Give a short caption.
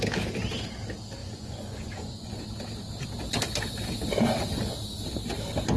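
Irregular clicks, knocks and scrapes of hands and tools unhooking wiring and hoses from a Chevy 350 V8 in its engine bay.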